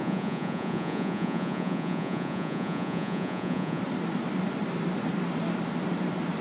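A vehicle engine running steadily: an even, constant low rumble.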